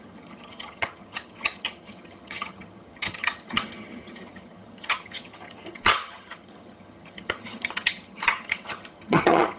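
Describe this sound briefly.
Hard plastic laptop battery case cracking and snapping as it is pried and broken apart with a screwdriver and pliers: a long, irregular run of sharp cracks and clicks, some loud.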